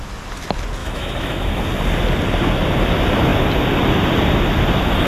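Wind rushing over the microphone of a moving motorcycle, growing louder over the first couple of seconds, with a single sharp click a little under a second in.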